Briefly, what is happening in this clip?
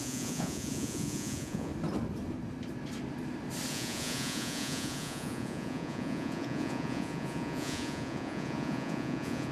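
C15 metro train standing at a platform, its equipment giving a steady hum broken by a few bursts of hiss.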